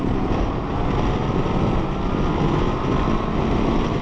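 Honda CB500X's 471 cc parallel-twin engine pulling as the bike accelerates, heard under a steady rush of wind and buffeting on the rider-mounted microphone.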